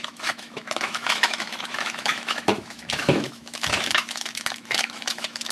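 A small crinkly yellow plastic wrapper being pulled open and unwrapped by hand: a dense, irregular run of crinkling and crackling.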